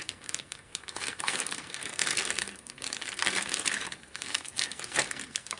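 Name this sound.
plastic bag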